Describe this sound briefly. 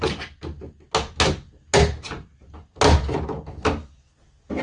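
Plastic snap clips of an HP all-in-one computer's rear cover clicking and popping loose as a pry tool works along the seam. The snaps and knocks come at irregular intervals.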